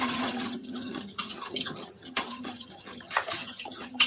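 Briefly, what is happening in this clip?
Plastic snack bags rustling and crinkling, with short crackles as chips are handled and eaten.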